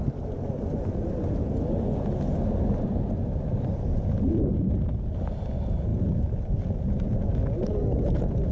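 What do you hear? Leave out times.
Steady wind buffeting the microphone during a ride.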